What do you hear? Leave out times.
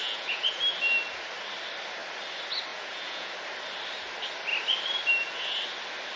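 Birds chirping and whistling.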